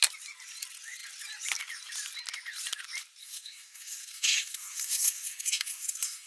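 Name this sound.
blowtorch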